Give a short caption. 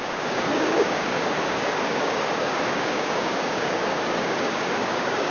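Steady rushing of running water in a stream, starting abruptly and holding even throughout.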